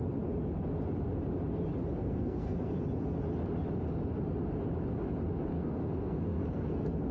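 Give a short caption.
Steady cabin noise of an Airbus A320 in flight, heard from inside the cabin: a low, even rumble of its CFM56 engines and airflow.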